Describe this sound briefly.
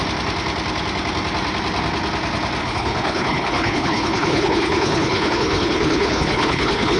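A concrete mixer's engine running steadily with a rapid, even pulse.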